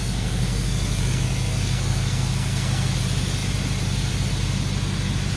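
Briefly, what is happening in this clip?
Porsche Panamera Turbo's twin-turbo V8 idling steadily, a deep even rumble through its exhaust with no revving.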